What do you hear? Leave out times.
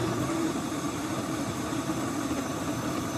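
Countertop blender motor running steadily, pureeing a thick tomato sauce with peppers, onions and mushrooms.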